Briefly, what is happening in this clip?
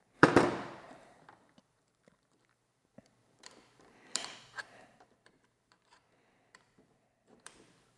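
Scattered clicks and light knocks of motorcycle handlebar controls and fittings being handled on the clip-on.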